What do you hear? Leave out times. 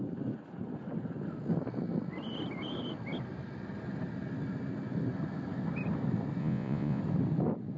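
Wind buffeting the microphone on a moving moped, over the steady running of its engine.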